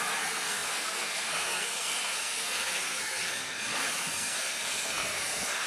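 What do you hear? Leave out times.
Steam locomotive LNER A3 60103 Flying Scotsman pulling away: a loud hiss of steam from its open cylinder drain cocks, with exhaust beats that quicken as it gathers speed.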